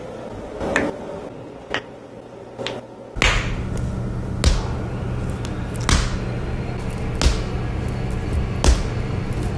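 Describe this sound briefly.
Toe and foot joints being cracked by hand: a long, irregular series of sharp pops and clicks, several dozen in all, over a low background hum that changes abruptly at several points.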